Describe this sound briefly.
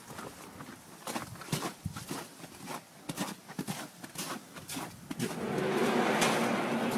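Irregular footsteps and knocks.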